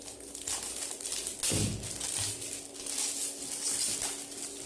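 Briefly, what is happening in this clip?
Glossy gift-wrapping paper being torn open and crinkled by hand.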